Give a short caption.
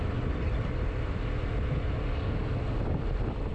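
Commuter motorcycle engine running at road speed, with the rush of wind over the camera microphone. The engine note drifts up and down a little as the bike speeds up and eases off.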